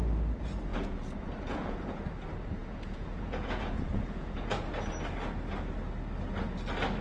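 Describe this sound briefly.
Kobelco crawler excavator's diesel engine running under load, with clanks and scrapes of the bucket and stones against rock and soil.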